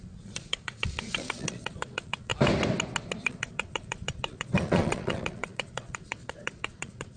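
A stray orange cat makes two short vocal sounds, a sudden one about two and a half seconds in and a second about four and a half seconds in. Under them runs a rapid, even ticking of about six clicks a second.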